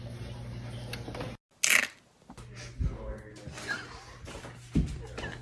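A steady low room hum that cuts off abruptly, followed by phone-handling noise: scattered bumps, knocks and rustles as the recording phone is picked up and moved. A loud burst comes about one and a half seconds in and another near the end.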